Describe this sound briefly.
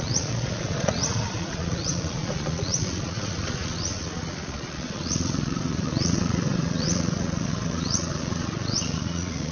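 A small bird calling.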